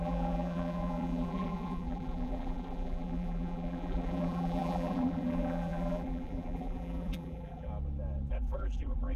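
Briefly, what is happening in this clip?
Acura RSX Type-S's K20 four-cylinder heard from inside the cabin at speed on track.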